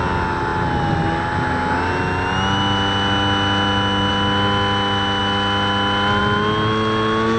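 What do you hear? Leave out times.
Electric motor and propeller of a Super Skysurfer RC glider, heard from its onboard camera in flight, with wind rush.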